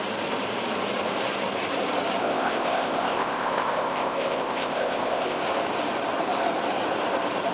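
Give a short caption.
Passenger trains rolling past on the tracks.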